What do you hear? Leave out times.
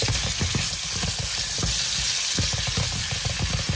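Garlic, onions and thyme sizzling in hot oil in a cooking pot while being stirred.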